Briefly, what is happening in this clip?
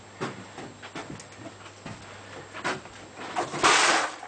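Footsteps and scattered knocks and clicks on the stripped bus body's bare metal floor and loose debris.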